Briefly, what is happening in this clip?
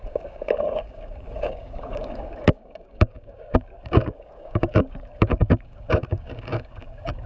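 Muffled rushing of flowing stream water heard by a GoPro underwater in its waterproof housing, broken by many sharp clicks and knocks as the housing is bumped and moved.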